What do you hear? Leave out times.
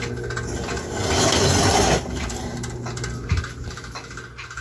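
Small electric motor of a vintage color wheel humming steadily while it spins the wheel; the motor is not yet fastened down, which is why it hums.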